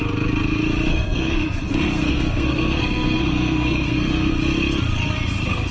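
Honda CRF dirt bike engine running steadily while being ridden, with brief dips in revs between a half and two and a half seconds in and a drop to a lower note about four and a half seconds in.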